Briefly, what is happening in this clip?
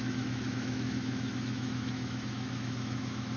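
Steady low electrical hum from a kitchen appliance.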